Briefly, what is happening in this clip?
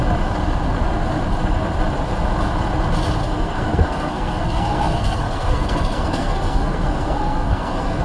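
Busy warehouse store ambience: a steady low rumble with the indistinct murmur of shoppers' voices and a few faint knocks.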